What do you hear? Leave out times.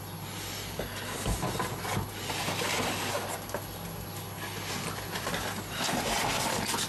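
Chef's knife slicing through a crusted loaf of Leberkäse on a wooden cutting board: soft cutting strokes with scattered light clicks and taps as the blade meets the board.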